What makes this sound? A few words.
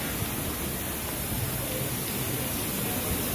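flowing water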